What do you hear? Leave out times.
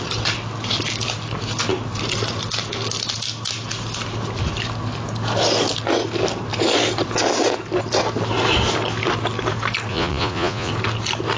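Close-miked eating of raw marinated shellfish: crunchy bites and wet chewing in irregular bursts. A steady low hum runs underneath.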